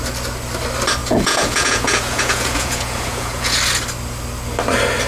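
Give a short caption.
A sheet-aluminum tray is handled with small aluminum gas checks loose in it, giving scattered light clicks, taps and scrapes.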